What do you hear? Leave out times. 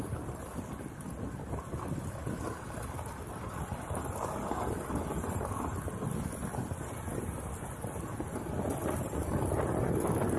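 A vehicle rolling slowly along a dirt road.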